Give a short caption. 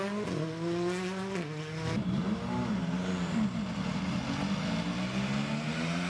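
Hyundai i20 R5 rally car's 1.6-litre turbocharged four-cylinder engine blipped up and down repeatedly.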